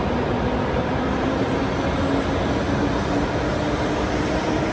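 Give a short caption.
E7/W7-series Hokuriku Shinkansen train pulling away from the platform, its traction motors giving a whine that rises steadily in pitch as it gathers speed, over the rumble of wheels on rail.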